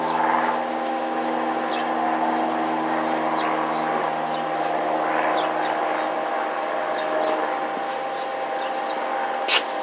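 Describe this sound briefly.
Small engine, likely an engine-driven welder, running steadily with an even hum.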